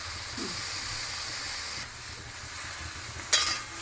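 Prawns and ground spice paste sizzling in hot oil in a metal kadhai. The sizzle eases about two seconds in, then a metal spatula scrapes and knocks against the pan twice near the end as the prawns are stirred.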